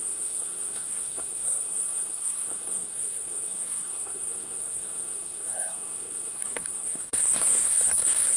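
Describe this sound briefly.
A steady, high-pitched chorus of insects trilling in mountain forest.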